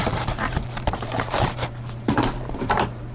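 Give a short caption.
Foil trading-card pack wrappers crinkling and tearing as packs are handled and opened, in irregular crackles throughout. A steady low hum runs underneath.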